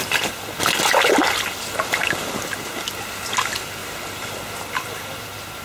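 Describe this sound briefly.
Water splashing and sloshing in a few short, irregular bursts.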